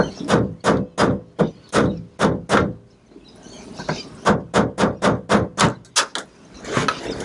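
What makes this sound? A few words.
hammer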